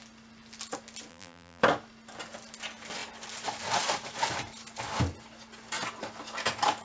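Small light stand in its plastic bag being handled: plastic rustling and crinkling, with scattered knocks and clatter against the tabletop and one sharp knock about one and a half seconds in.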